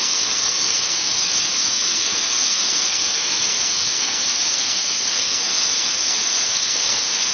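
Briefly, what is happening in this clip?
Small waterfall cascading down a rock face into a pool: an even, steady hiss of falling water.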